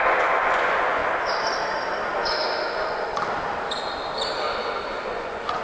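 A basketball bounced a few times on a wooden court as a player readies a free throw, with short high squeaks of sneakers on the floor, in a large echoing hall. A game horn's note cuts off just after the start.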